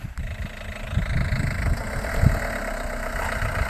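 A Renault Modus's engine running steadily at idle, with an irregular low rumble underneath.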